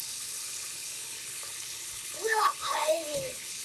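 Tap water running steadily from a bathroom faucet into the sink while hands are rinsed under the stream. A voice cuts in briefly in the second half.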